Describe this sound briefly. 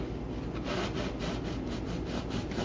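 A knife sawing through a crusty loaf of freshly baked whole wheat bread in repeated back-and-forth strokes, the crust rasping.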